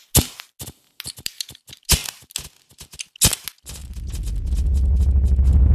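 Sound-design soundtrack: scattered sharp clicks and crackles, three of them loudest, then a low droning hum fades in about three and a half seconds in and keeps growing.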